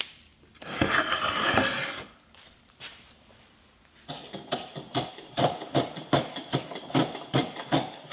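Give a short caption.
Quick, repeated scraping strokes of a hand tool working wood.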